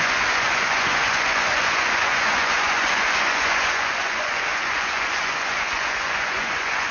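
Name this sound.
applause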